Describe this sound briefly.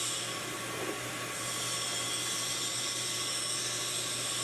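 Poreba heavy-duty engine lathe running.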